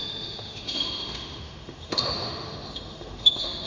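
Badminton rally: sharp racket strikes on the shuttlecock about once a second, with sneakers squeaking on the court floor.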